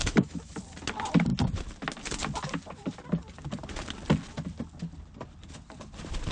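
Two hens fighting: a rapid, irregular flurry of wing flaps and knocks as they leap and strike at each other.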